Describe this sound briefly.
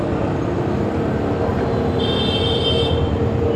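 Twin WDG4 diesel locomotives approaching.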